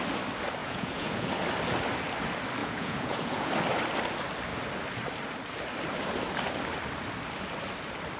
Cape Zmeinyy. Play of the waves.
Мыс Змеиный. Плеск волн.
Arkhangelskaya oblast', Russia